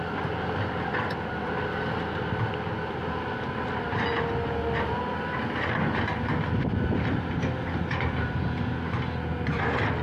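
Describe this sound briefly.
Tracked hydraulic excavator digging soil: its diesel engine runs steadily under a hydraulic whine that shifts in pitch as the boom and bucket move.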